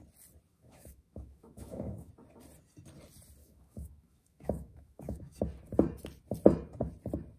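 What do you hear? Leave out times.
Hands kneading lavash bread dough in a glass bowl.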